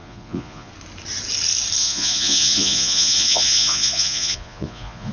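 Water running for about three seconds, starting about a second in and stopping abruptly.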